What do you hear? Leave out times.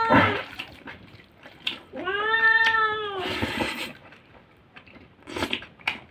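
A domestic cat meowing.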